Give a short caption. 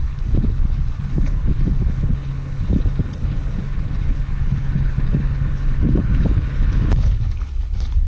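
Wind buffeting the microphone of a camera moving along the road with a bicycle, a loud, steady low rumble.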